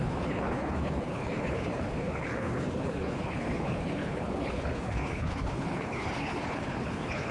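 Street ambience: a steady low rumble of distant traffic with birds calling every second or so, and a couple of low thumps about five seconds in.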